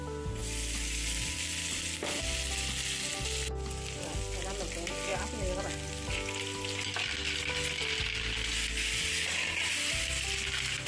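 Minced garlic sizzling in hot oil in a frying pan. From a little past halfway, the frying grows louder and busier, with the clicking of spotted babylon snail shells in the hot pan.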